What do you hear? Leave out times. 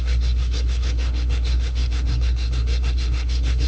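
A man doing rapid breathwork through the nose: short, forceful sniffing breaths in and out at a quick, even rhythm, over a steady low hum.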